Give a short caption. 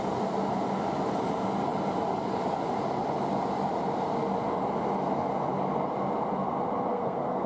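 E5 series Shinkansen train moving along the platform track.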